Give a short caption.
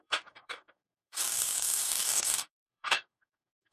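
MIG welder crackling as it lays welds on steel tube, in separate passes with silences between.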